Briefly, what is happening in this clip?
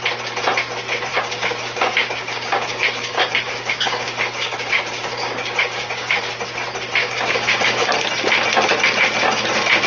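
Homemade pad dye machine running.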